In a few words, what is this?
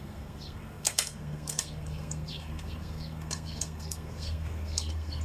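metal clicks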